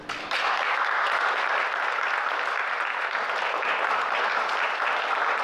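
A solo violin's last held note dies away at the very start, then the audience breaks into steady applause about half a second in.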